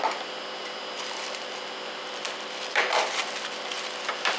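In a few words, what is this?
plastic bag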